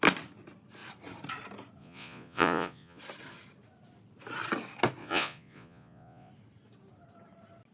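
Pine boards being set down on a wooden tabletop: sharp wood-on-wood knocks, the loudest about half a second in, one about two and a half seconds in and a few more near the middle. Between the knocks, boards scrape and slide across the surface.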